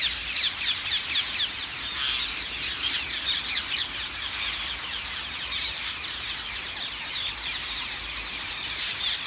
Garden of Remembrance, London Borough of Lewisham, London, UK - Ring-necked Parakeet Roost unusually without overhead planes
The intense sound of the thousands strong parakeet roost is usually mixed with planes en route to Heathrow Airport. This recording is during a rare gap between the aircraft.
14 August 2013